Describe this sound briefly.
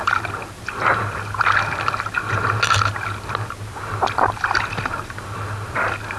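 River water splashing and sloshing in short, irregular bursts as a trammel fishing net is pulled through and turned over by hand at the surface, with a steady low hum underneath.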